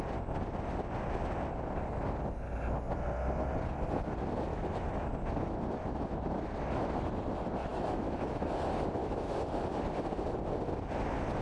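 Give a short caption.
Steady wind rushing over the microphone, mixed with the rumble of longboard wheels rolling on asphalt during a fast downhill run.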